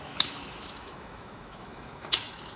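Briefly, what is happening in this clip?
Chopsticks and small sea-snail shells clicking against each other and the plate while the snails are picked at and eaten.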